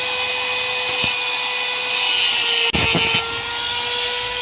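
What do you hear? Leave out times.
Electric angle grinder spinning up and grinding down the steel rivet heads on a motorcycle clutch housing. It gives a steady high whine with a grinding hiss.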